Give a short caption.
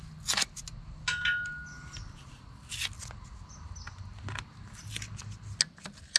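Irregular sharp clicks, scrapes and rattles of tools and small metal parts being handled during repair work.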